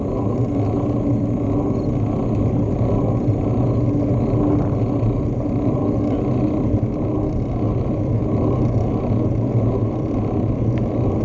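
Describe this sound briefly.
Steady low rumble of a bicycle ride recorded on a handlebar-mounted action camera: wind buffeting the microphone.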